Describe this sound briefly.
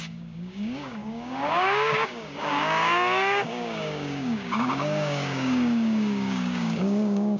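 Porsche 911 rally cars' flat-six engines revving hard, one car after another, the engine note climbing and dropping sharply with each gear change and lift.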